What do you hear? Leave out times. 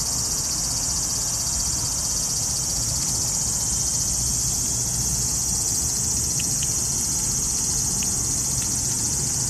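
Steady, high-pitched chorus of insects.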